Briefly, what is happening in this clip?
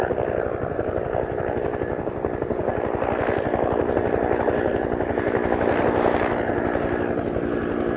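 UH-1J helicopter in flight: its two-blade main rotor beats steadily in a fast pulse over a steady whine from its turbine.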